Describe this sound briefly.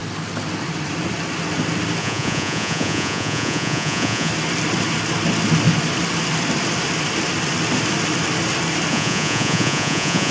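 Heavy rain heard from inside a moving car's cabin: a steady wash of rain on the roof and windshield over the running engine and tyres on the wet road, with a few brief louder knocks.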